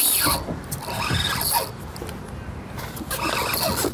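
Spinning fishing reel working as a fish is played: a short rasping burst about a quarter second in, then fainter scratchy reel sounds that fade out midway.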